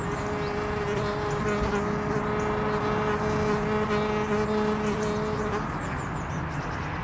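Outdoor meadow ambience: a steady low drone sets in near the start and fades out about five and a half seconds in, over constant low rumbling background noise, with a few faint high bird chirps.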